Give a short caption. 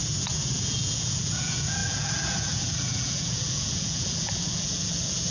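Steady outdoor background of high hiss and low rumble.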